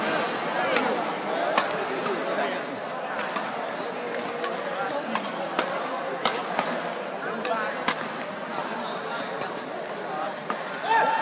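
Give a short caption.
Badminton rackets striking the shuttlecock in a singles rally.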